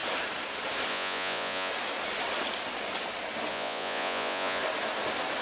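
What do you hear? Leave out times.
O scale Lionel and Williams model trains running on tinplate tubular track: a steady, even rushing noise of metal wheels on the tin rails and the locomotives' electric motors.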